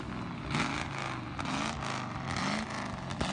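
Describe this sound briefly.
1979 Dodge Dart's 318 V8 exhaust as the engine is blipped again and again.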